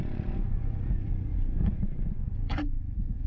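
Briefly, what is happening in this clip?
Dirt bike engine running while the bike is ridden along a trail, its pitch rising and falling with the throttle.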